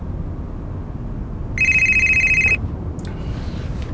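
Office desk telephone ringing: one steady, high-pitched ring about a second long, starting about two seconds in.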